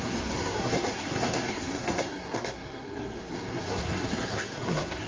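A passenger train running along a platform: a steady rumble of wheels on rails with irregular clacks over the rail joints.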